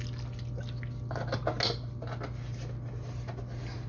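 Kitchen handling noises: a few soft knocks, then one sharp clink about two seconds in, over a steady low hum.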